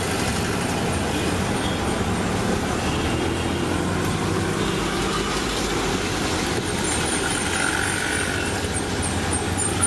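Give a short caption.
Auto-rickshaw engine running under way amid street traffic.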